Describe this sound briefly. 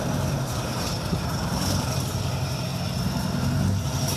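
Scania 164L 580 V8 truck engine with an open exhaust pipe, heard from inside the cab while driving. Its deep note climbs and falls with each pull.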